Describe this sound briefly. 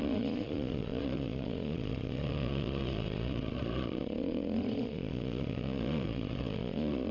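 Off-road motorcycle engine running hard along a dirt trail.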